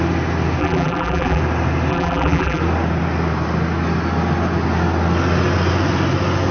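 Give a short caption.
Farm tractor's diesel engine running steadily under load as it hauls a land-levelling scraper through loose soil.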